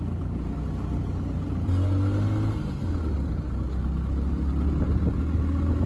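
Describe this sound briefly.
Vehicle engine running under load as it climbs a narrow uphill road. Its note shifts a few times.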